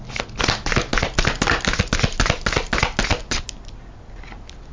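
A tarot deck being shuffled by hand to draw a clarifier card: a rapid run of card snaps, about ten a second, for some three seconds, then a few scattered taps as the cards settle.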